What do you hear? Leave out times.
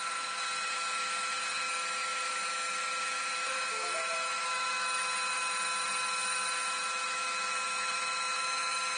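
DIY 3D-printed CNC machine milling a wooden board with a rotary-tool spindle: a steady high-pitched machine whine made of several tones over a cutting hiss.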